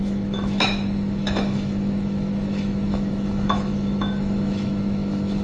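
A plastic spoon knocking and clinking against glass bowls while scooping crushed biscuit crumbs: a few light knocks, the loudest about half a second in. A steady low hum runs underneath.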